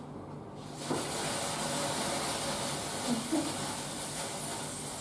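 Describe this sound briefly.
A stage rain effect from a puppet cloud.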